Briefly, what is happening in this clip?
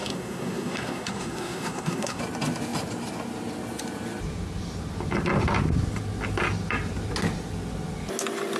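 Irregular clicks and light knocks of hands working metal bolts and hardware on a white pinewood crib frame during assembly, over a low room hum.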